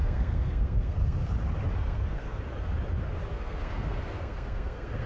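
Strong wind buffeting the microphone in a steady low rumble, over the wash of surf breaking on the beach.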